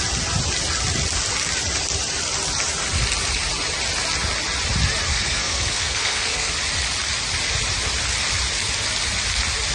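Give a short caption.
Splash-pad water spraying and pattering onto wet concrete, a steady rain-like hiss, with gusts of low rumble.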